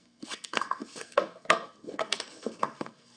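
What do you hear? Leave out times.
Cardboard packaging being handled: irregular rustles, scrapes and light knocks.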